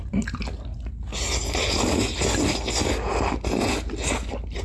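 Noodles slurped from a bowl: a long hissing slurp starting about a second in and lasting about two and a half seconds, then softer chewing.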